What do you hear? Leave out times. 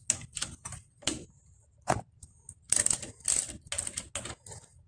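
A bicycle chain and drivetrain parts being handled on a repair stand: irregular metallic clicks, clinks and chain rattles, with several longer bouts of steady rattling.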